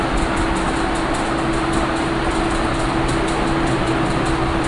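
Whiteboard eraser rubbed back and forth across a whiteboard in quick repeated strokes, about three to four a second, over a steady low hum.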